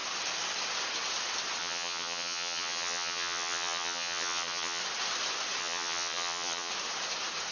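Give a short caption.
Steady rain falling on the leaves of dense trees and undergrowth, an even hiss that stays level throughout.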